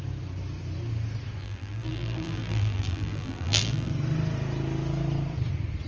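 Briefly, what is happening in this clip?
Motor vehicle engine running as a steady low rumble, with scattered sharp clicks and knocks.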